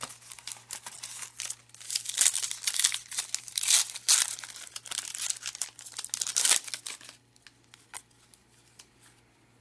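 Foil wrapper of a trading-card pack crinkling as it is opened by hand, in repeated flurries; the crinkling stops about seven seconds in.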